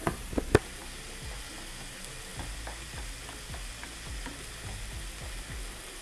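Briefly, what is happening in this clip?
Cauliflower steak sizzling in oil in a frying pan, a steady hiss, while a metal spoon stirs sauce in a small bowl with light clinks and scrapes.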